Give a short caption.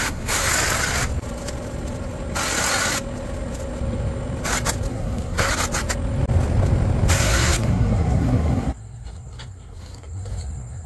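Leafy shrub branches rustling and shaking in a series of loud bursts as the bush is pulled at and trimmed by hand. It goes quieter later on.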